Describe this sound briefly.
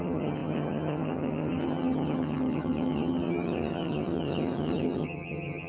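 Jet aircraft passing overhead, a steady broad roar.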